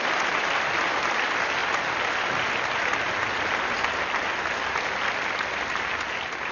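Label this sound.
applause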